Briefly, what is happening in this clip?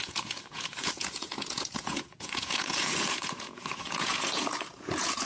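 Wrapping paper being torn and crumpled by hand as a present is unwrapped.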